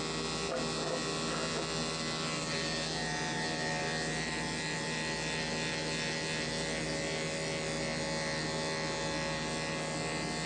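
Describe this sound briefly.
Corded electric dog grooming clippers running with a steady buzz, shearing through a matted coat.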